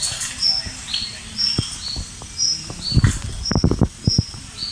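High-pitched animal chirping: a short two-note call that alternates between two pitches, repeated about twice a second. A quick cluster of knocks comes about three seconds in and is the loudest sound.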